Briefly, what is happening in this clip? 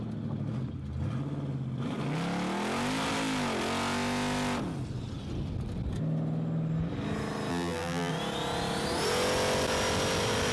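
Twin-turbo 400 cubic inch Windsor-style V8 in a Ford Mustang accelerating hard on low boost, about 5 psi, with the revs climbing and dropping back several times.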